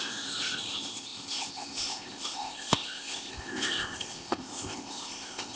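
Two sharp clicks about a second and a half apart, the first the louder, over faint background noise.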